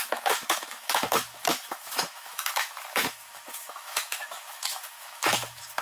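A rapid, irregular run of sharp clicks and knocks, several a second, with a short low hum about a second in and again near the end.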